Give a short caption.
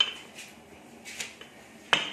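Wooden rolling pin knocking and clacking against a marble counter while rolling out dough.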